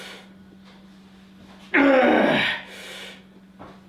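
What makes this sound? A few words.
grunting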